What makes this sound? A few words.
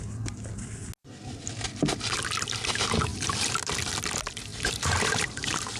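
dirt crumbling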